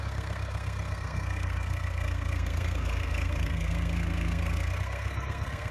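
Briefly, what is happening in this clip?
Diesel engine of a telehandler running steadily with an even low throb while the machine holds its load on the boom.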